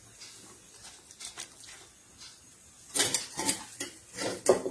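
Soft kitchen handling sounds of a spoon and fingers spreading mashed tapioca on a banana leaf in a steel steamer: faint clicks at first, then a short run of louder scrapes and taps from about three to four and a half seconds in.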